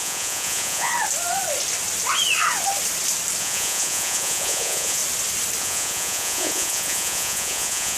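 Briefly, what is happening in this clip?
Heavy rain falling steadily on wet pavement, an even hiss. A young child's short high-pitched calls come over it now and then.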